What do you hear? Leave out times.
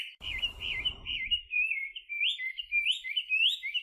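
Chinese hwamei singing: a long, fast run of varied whistled phrases, sweeping up and down.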